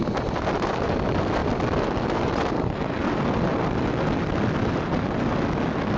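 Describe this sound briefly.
Simson Duo microcar's small two-stroke engine running steadily on the road, mixed with heavy wind rush on the microphone.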